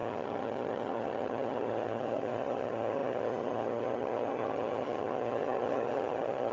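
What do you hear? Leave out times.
Monarch engine lathe running with a large Morse-taper twist drill cutting into a crane sprocket spinning in the chuck. A steady grinding cutting noise sits over the lathe's gear hum and grows gradually louder.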